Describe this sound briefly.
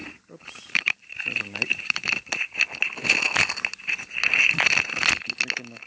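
Crackling and clicking on a wired earphone microphone, with short stretches of quiet speech in between.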